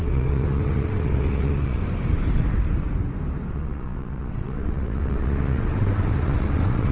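Vespa GTS300 HPE scooter's single-cylinder engine running as the scooter rides through a bend, cutting in suddenly just after the start. The level dips slightly near the middle and builds again toward the end.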